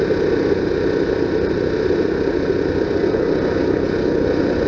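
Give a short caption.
A steady, unchanging mechanical drone with a constant hum.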